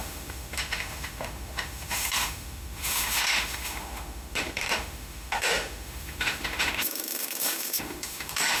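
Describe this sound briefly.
Irregular plastic clicks, taps and rattles of a toy steam train's plastic tender being handled while its battery compartment is unscrewed and its cover taken off with a small screwdriver.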